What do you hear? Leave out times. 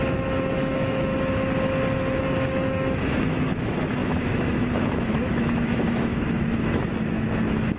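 Motorcycle engine running at steady highway cruising speed, with heavy wind and road noise.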